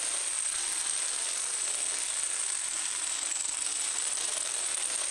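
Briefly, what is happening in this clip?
Dense, rapid clatter of a great many dominoes toppling one after another in chains, an even, unbroken rattle at a steady level.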